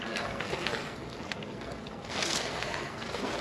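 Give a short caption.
Steady wind and river noise on the microphone, with rustling of a padded jacket and a few small clicks of fishing tackle being handled.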